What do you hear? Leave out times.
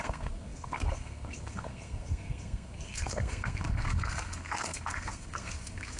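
A small dog wading through a shallow puddle, water sloshing and splashing irregularly around its legs.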